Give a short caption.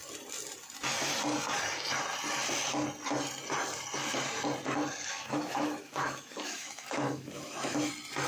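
Wooden spatula stirring and scraping a thick vegetable and tomato-puree mixture in a kadhai.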